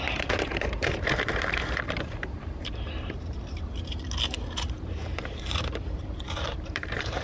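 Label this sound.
chip bag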